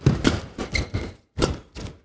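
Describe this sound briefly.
Badminton doubles rally.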